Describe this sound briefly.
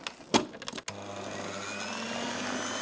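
Electric hand mixer beating banana bread batter in a glass bowl. After a sharp click.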